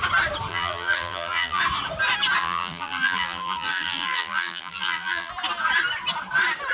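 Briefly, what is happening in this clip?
A mixed farmyard flock of turkeys, geese, ducks, guinea fowl and hens, calling over one another while they feed on scattered maize. The short calls are many and overlapping, with no break.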